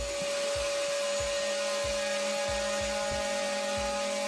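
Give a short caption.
Handheld power tool with a vacuum extraction hose attached, running steadily against wall tile: an even hiss with a constant hum.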